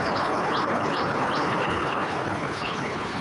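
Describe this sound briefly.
Distant WDP4D diesel-electric locomotive working up a gradient under load: a steady engine drone with a low hum.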